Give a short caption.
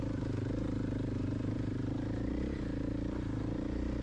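Single-cylinder four-stroke engine of a Husqvarna FE450 enduro bike working under throttle on a trail climb. Its pitch rises and falls as the throttle is worked.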